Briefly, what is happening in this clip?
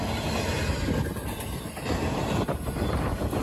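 CSX double-stack intermodal freight train's well cars rolling past close by, steel wheels rumbling on the rails with irregular clacks and knocks as the cars go over the track.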